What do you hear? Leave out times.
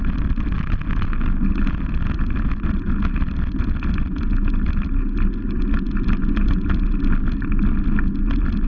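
Motorcycle engine running at cruising speed, with wind on the microphone.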